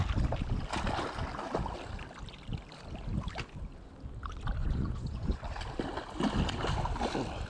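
Wind buffeting the microphone over river water, mixed with the splashing of a hooked chum salmon thrashing and rolling at the surface on the line.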